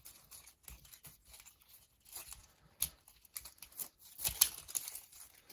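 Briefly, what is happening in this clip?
Thin plastic seal strip being peeled and torn off a plastic toy egg: uneven crinkling with scattered sharp crackles.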